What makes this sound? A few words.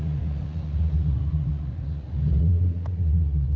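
car engine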